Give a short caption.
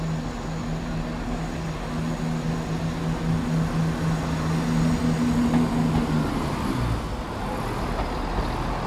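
ScotRail Class 170 Turbostar diesel multiple unit moving past, its underfloor diesel engines droning with wheel and rail noise.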